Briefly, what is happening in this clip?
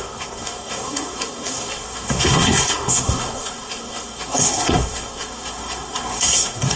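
A clock ticking steadily in a quiet room.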